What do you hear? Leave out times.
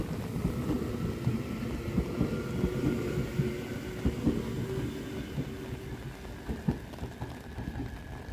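A JR Kyushu 811 series electric train running past, its wheels clacking over the rail joints.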